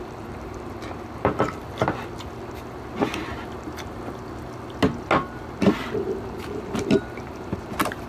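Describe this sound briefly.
Eating sounds from a bowl of kimchi hot pot: a string of sharp clicks and knocks of wooden chopsticks against a ceramic bowl and the bowl being set down on the table.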